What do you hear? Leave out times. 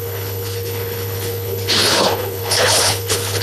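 Angle grinder in a cut-off stand switched on and cutting.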